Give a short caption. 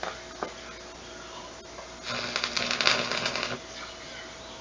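Electric arc welding on steel rebar.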